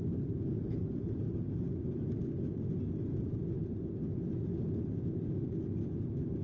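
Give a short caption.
Steady low roar of a Boeing jet airliner's engines and rushing air, heard from inside the passenger cabin as the aircraft climbs after takeoff.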